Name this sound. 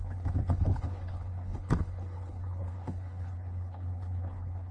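computer keyboard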